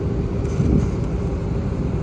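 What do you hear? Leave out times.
Cabin sound of an Airbus A320 with IAE V2500 engines at low power: a steady low rumble with a constant hum.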